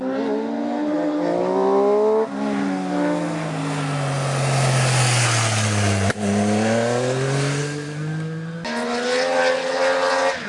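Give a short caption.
Racing motorcycles accelerating hard up a hill-climb course and passing one after another, the engine pitch climbing and dropping again and again with gear changes and passes. The sound cuts abruptly to a different bike a few times.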